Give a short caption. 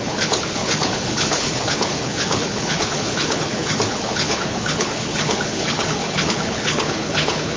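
An industrial machine running with a steady clatter: many irregular clicks over a constant low hum.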